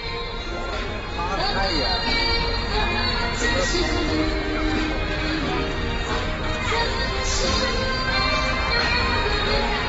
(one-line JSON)
{"title": "People's Square Park, Shanghai - on the road", "date": "2013-11-23 16:34:00", "description": "Walking on the road, There are people on the street singing, Walking across the two regional parks, Binaural recording, Zoom H6+ Soundman OKM II", "latitude": "31.24", "longitude": "121.47", "altitude": "6", "timezone": "Asia/Shanghai"}